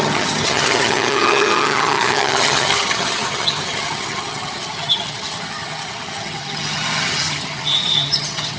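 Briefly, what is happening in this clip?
Roadside traffic sound.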